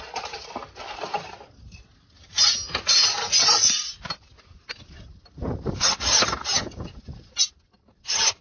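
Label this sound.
cordless drill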